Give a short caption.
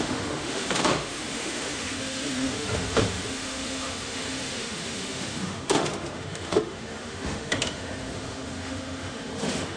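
Dishwashing in a restaurant kitchen: a steady hiss of spraying water or a running dish machine, with sharp knocks and clatter of dishes and racks.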